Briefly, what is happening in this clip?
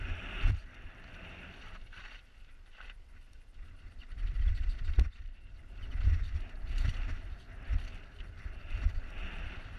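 Mountain bike ridden fast down stone steps and a gravel footpath: tyres crunching and the bike rattling over the bumps.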